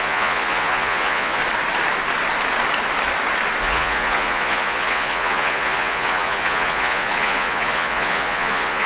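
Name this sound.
audience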